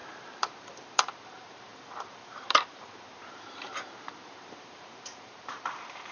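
A handful of light clicks and taps, scattered irregularly, from small tools or parts being handled, the loudest nearly three seconds in.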